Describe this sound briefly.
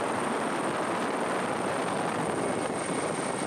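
Helicopter heard from on board: a steady, dense rushing noise with a high, steady whine running through it.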